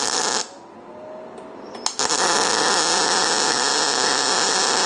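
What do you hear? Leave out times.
MIG welder arc crackling as a nut is welded onto the top of a steel bolt.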